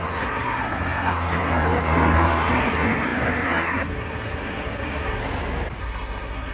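City street traffic noise: a passing vehicle's sound swells for about three seconds and cuts off suddenly, over a low steady rumble.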